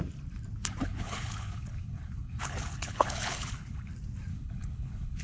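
Water lapping and sloshing against a fishing kayak's hull over a steady low rumble, with a few light clicks and knocks scattered through it.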